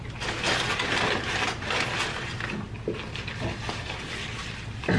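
Close-miked chewing of crispy fried chicken, with crunching and wet mouth clicks, densest in the first two seconds. About five seconds in there is one short, loud mouth sound with a hummed pitch.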